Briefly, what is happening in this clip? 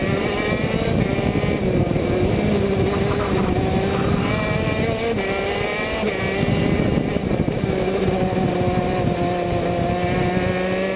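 KZ2 kart's 125cc two-stroke gearbox engine at race speed, heard onboard.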